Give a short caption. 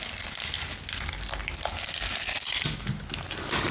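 Fluffy pink slime mixed with foam beads being kneaded and stretched by hand, squishing and crackling with a dense run of small clicks and pops that swells in bunches as it is pulled and folded.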